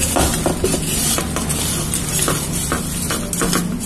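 A spatula scraping and pushing crushed-biscuit crumbs with melted butter off a plate into a cake tin, with a dry rustle of falling crumbs and irregular light taps and clicks of the spatula against the plate and tin.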